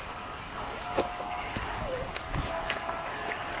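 Light handling sounds of a mesh fishing keepnet being lifted out of the river: soft rustles and scattered small clicks and knocks.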